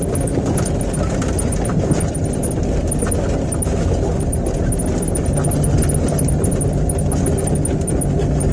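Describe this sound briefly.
A Jeep's engine running as it drives over a rough dirt trail, with steady low engine and drivetrain noise and frequent small knocks and rattles from the jolting over bumps and dips.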